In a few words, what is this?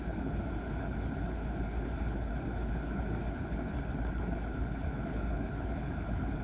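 diesel engine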